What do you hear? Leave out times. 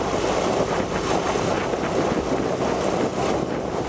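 Motorcycle riding along a road.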